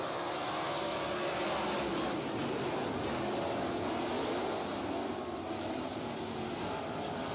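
A pack of 360 sprint cars racing, many V8 engines at full throttle with their notes overlapping and wavering in pitch. It is loudest in the first half and eases a little about five seconds in.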